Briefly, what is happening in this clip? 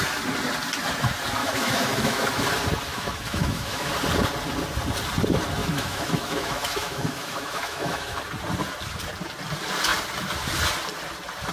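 Horses wading and pawing in shallow lake water, splashing over and over with their hooves.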